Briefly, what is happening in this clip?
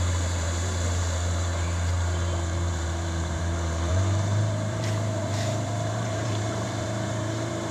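Small motor boat's engine running steadily across the water.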